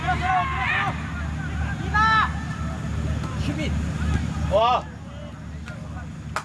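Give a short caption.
Footballers' scattered shouts and calls across the pitch over a steady low rumble.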